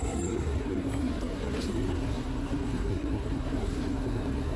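Tatra KT4D articulated tram heard from inside the car: a steady low rumble with a constant hum over it, and a couple of faint clicks about a second in and just before two seconds.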